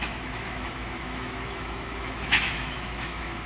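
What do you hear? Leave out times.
Diesel engines of long-reach amphibious excavators running steadily while dredging river mud.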